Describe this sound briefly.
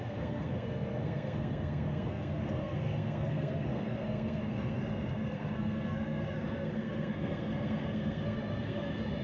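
NFTA Metro Rail light-rail car running through the subway tunnel, heard from inside the car.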